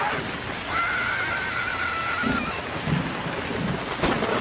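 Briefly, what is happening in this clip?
Rain pouring steadily with rumbles of thunder.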